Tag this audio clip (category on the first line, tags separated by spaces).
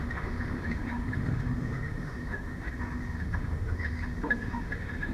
Soundscapes > Nature
data-to-sound natural-soundscape nature artistic-intervention sound-installation soundscape field-recording alice-holt-forest raspberry-pi weather-data Dendrophone phenological-recording modified-soundscape